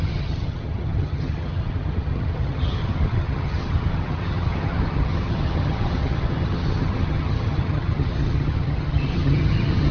瑞安公園, Rui’an St., Da’an Dist. - Morning in the park
Morning in the park